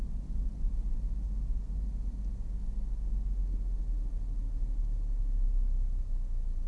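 Car heard from inside the cabin, a steady low rumble of engine and tyres as it rolls toward a stop, with a faint engine note dropping a little in pitch around the middle.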